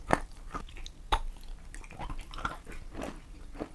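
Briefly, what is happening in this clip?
Close-up chewing and biting of chalk: crisp crunches mixed with wetter chewing as pieces of paste-coated chalk are bitten off and ground between the teeth, over a low hum.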